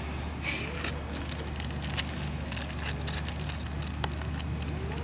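A crinkly wrapper rustling in someone's hands, making a scatter of light crackles and clicks over a steady low hum.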